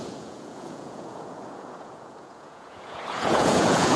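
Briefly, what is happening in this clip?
Sea surf on a pebble shore.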